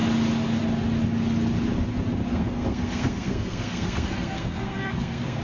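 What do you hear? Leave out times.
Motorboat engine running steadily on the water.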